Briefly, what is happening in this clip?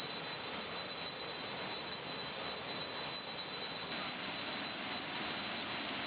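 Cicadas droning in the forest: one steady, high-pitched whine that never wavers.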